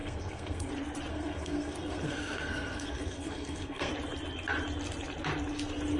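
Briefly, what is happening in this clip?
Thick egg curry gravy simmering and bubbling in a non-stick kadai, with a steady low hum underneath.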